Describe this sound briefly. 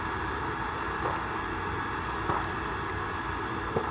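A long swig straight from a glass bottle: a few faint gulps over a steady rushing hiss.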